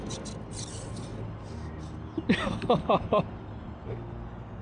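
A person's short vocal outburst: four quick loud voiced cries over about a second, starting about two and a half seconds in, over a low steady background with a few faint hissing rustles near the start.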